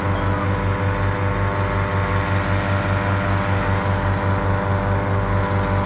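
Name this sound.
inflation fan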